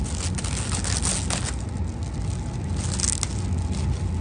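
Clear plastic protective wrap crinkling and rustling as it is peeled off an RC monster truck's body shell, in two stretches: from about half a second in, and again around three seconds in.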